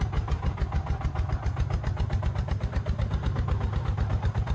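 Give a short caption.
Single-cylinder diesel engine of a homemade công nông truck chugging steadily in an even pulse while hauling a full load of sand through mud.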